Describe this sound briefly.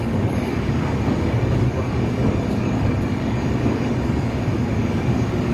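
Indian Railways express train heard from inside a coach as it pulls out of the station: a steady low rumble of wheels on the rails, with occasional faint clicks.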